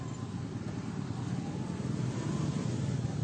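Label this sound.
motorbike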